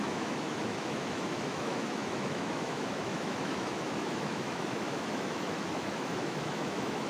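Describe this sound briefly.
A fast-flowing river running steadily over rocks in shallow rapids.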